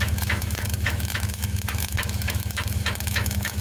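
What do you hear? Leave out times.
Overhead (4G) stick welding on a steel hull.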